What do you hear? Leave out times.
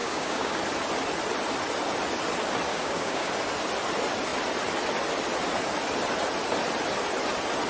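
Steady rushing of rain-swollen water, an even hiss.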